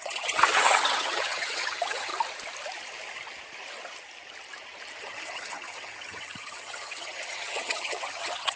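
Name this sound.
ocean waves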